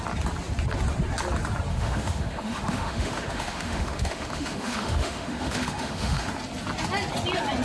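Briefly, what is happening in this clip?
Footsteps on stone paving, an irregular series of short clicks, with low murmured voices of people passing and a gusty low rumble on the microphone.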